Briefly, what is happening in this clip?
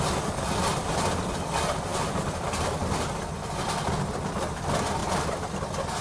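Ride-on backyard railroad locomotive running along its track: a steady mix of engine and running-gear noise.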